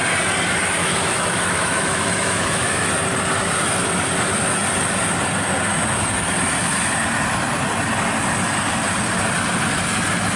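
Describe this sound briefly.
FMWorld WD102 crawler combine harvester cutting and threshing rice, its engine and machinery running steadily and loudly.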